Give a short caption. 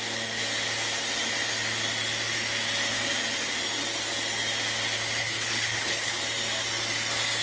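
Festool Rotex RO 150 random-orbital sander running steadily under load, its fine-grit abrasive disc sanding a flat workpiece: a constant motor hum with a steady high whine.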